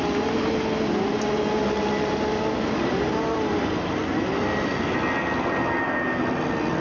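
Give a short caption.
Airbus A330 airliner's jet engines running at taxi power.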